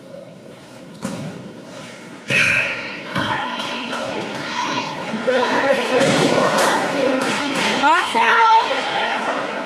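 Basketball game in a reverberant gym: a few sharp thuds of the ball and players, the loudest about two and a half seconds in, then spectators shouting and calling out over the play, with one drawn-out rising-and-falling cry near the end.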